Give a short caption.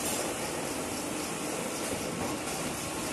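Ice-factory machinery running loudly and steadily, a machine hum with several steady tones over a rough mechanical noise.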